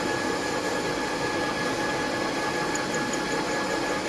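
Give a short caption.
Metal lathe running steadily, a mechanical hum with several steady whining tones.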